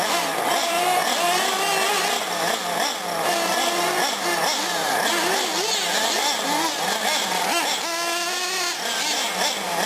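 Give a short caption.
Several small nitro engines of 1/8-scale R/C trucks and buggies running on a dirt track. Their high pitch rises and falls constantly with the throttle.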